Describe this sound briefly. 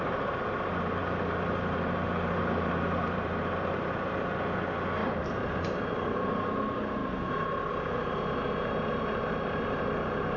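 Metal lathe running steadily while a threading tool takes a light scratch pass on a brass plug set up for 16 threads per inch.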